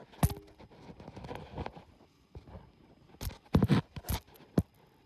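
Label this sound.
handling noise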